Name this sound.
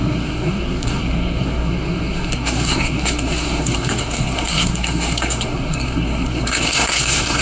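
plastic packaging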